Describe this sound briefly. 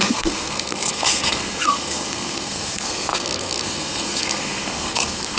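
Newborn baby making small grunts and squeaks, with a few faint clicks.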